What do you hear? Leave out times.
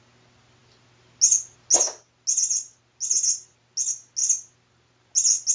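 A run of about ten short, high-pitched, bird-like chirps.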